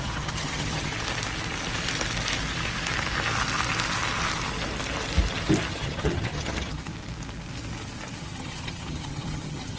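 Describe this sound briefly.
Tomato sauce sizzling steadily in a frying pan, with a few sharp knocks of a spatula against the pan.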